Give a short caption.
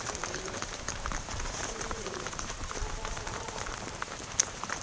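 Domestic pigeons cooing faintly and low while they feed, with scattered light clicks of pecking at grain on the ground.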